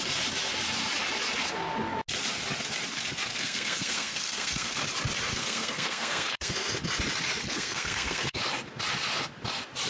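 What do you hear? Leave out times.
Power drill spinning an abrasive disc over rough tree bark: a continuous rough scratching and scouring noise, broken by several sudden short gaps.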